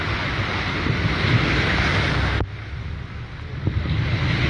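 Hurricane wind and heavy rain, the gusts buffeting the microphone with a low rumble. The noise drops suddenly a little past halfway, then builds back up about a second later.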